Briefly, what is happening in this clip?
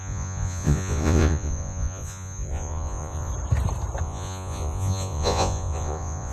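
Insects trilling in one steady high tone over a low rumble, with a few short knocks and handling thumps.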